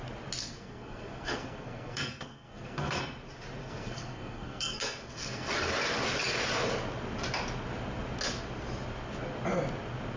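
Steel automatic-transmission parts (clutch drums and hubs) clinking and knocking against a steel workbench as they are handled, a string of separate sharp metal knocks, with a short scraping stretch as a drum slides on the bench a little past halfway.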